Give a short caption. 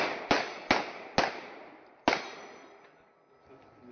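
Ten pistol shots in two strings of five.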